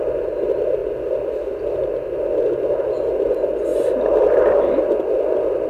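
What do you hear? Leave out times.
Pocket fetal Doppler's loudspeaker giving a steady whooshing hiss as its probe is moved over a pregnant belly, searching for the heartbeat.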